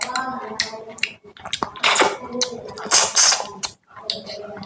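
Close-miked wet mouth sounds of eating fish head curry and rice: lip smacks, clicks and chewing, with sharper smacks about two and three seconds in.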